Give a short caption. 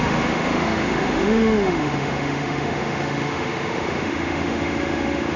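Spin dryer of a Pyle Pure Clean twin-tub portable washer, its 120-watt motor starting up and spinning at a steady, noisy hum.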